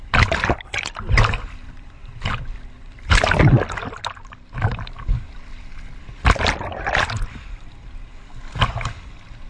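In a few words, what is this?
ocean waves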